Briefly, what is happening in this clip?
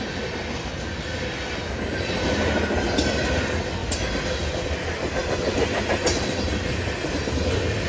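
Freight train rolling past.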